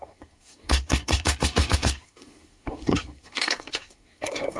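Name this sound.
drill and hammer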